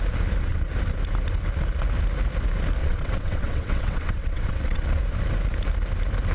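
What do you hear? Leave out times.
Steady rush of wind over the microphone of a motorcycle-mounted camera at highway speed, mixed with the motorcycle's engine and tyre noise, with no let-up or change in pitch.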